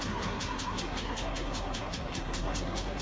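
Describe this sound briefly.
Allis-Chalmers D17's six-cylinder diesel engine running after its fuel system has been bled of air following a run-out of fuel.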